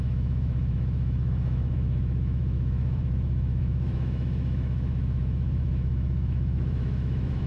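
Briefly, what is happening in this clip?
Harley-Davidson Milwaukee-Eight 114 V-twin on a 2022 Road Glide Special running steadily with a deep, low rumble. It exhausts through a Vance & Hines Power Duals header and Cobra Neighbor Hater slip-on mufflers.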